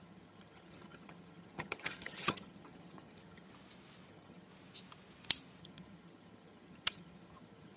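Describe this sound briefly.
Scattered clicks and light rattles of plastic inkjet-printer parts being handled and turned over, coming in irregular clusters.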